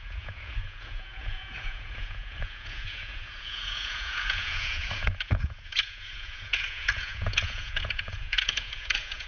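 Hockey skates scraping and carving on the ice during fast skating, over a low rumble of air rushing past the microphone. From about five seconds in come repeated sharp clacks of the stick on the puck and ice as the puck is carried along the boards.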